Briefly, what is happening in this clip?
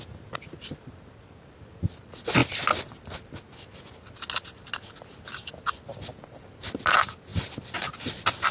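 Handling noises: scattered clicks, scrapes and rattles as small metal accessory bits are picked from a plastic case and fitted to a mini rotary tool.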